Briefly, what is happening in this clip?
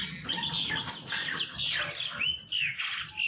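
Mixed aviary of caged birds, lovebirds among them with mynas and other small birds, squawking and chirping.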